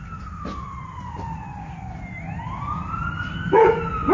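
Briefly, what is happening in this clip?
Emergency vehicle siren wailing, its pitch slowly rising and falling.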